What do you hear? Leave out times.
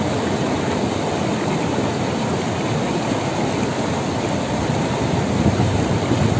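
Shallow, rocky mountain stream rushing over stones and small rapids: a steady, unbroken rush of water.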